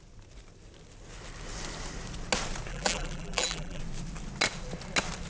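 Hatchet chopping into a small oak pole, trimming off its side branches: six sharp blows in two groups of three, starting about two and a half seconds in.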